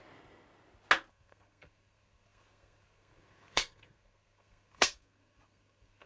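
Three sharp hand claps close to a deaf cat as a hearing test, the first about half a second in and the other two close together a few seconds later.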